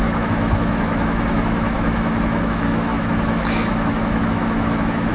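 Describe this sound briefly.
A steady low mechanical hum with a faint hiss behind it, holding level throughout.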